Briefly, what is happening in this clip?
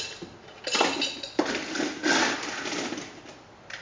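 Kitchen clatter of a glass mason-jar mug being handled on a counter: irregular clinks, knocks and rattles.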